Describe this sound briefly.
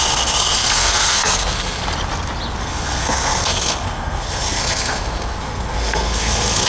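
Tamiya Holiday Buggy radio-controlled electric buggy driving on hard snow: its motor and gears whine in spurts as the throttle is worked.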